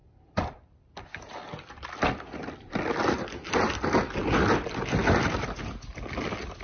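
Cardboard dog-treat advent calendar being picked up and handled: one sharp click under half a second in, then crinkling and rustling of the cardboard for several seconds.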